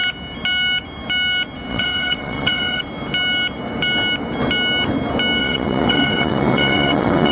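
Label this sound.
crossing alarm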